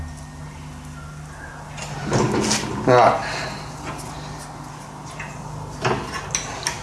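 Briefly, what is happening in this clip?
Metal clicks, clinks and a few sharp knocks as a T-handle hex key works the bolts and the steel die plates of a bench-mounted bar bender are handled and reseated. A low steady hum runs underneath.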